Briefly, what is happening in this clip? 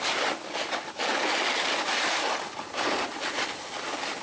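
Snowboard sliding over packed, tracked snow on a downhill run: a steady hiss of the board on the snow, rising into harsh scraping surges as the edges dig in on the turns.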